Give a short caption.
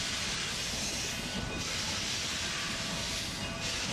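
Denver & Rio Grande Western K-28 narrow-gauge steam locomotive No. 478 starting off slowly.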